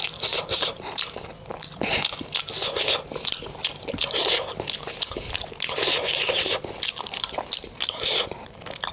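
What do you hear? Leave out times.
A person chewing and biting steamed momos dipped in chutney: a steady stream of mouth clicks and smacks.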